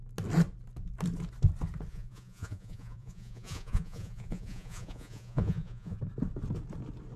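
A cardboard shipping box handled and opened by hand: flaps scraping and rustling, with several knocks as the box is turned and set down. A low steady hum runs underneath.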